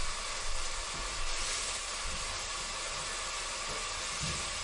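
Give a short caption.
Ground spices frying in hot vegetable oil in a pot: a steady sizzle as they cook until they turn yellow.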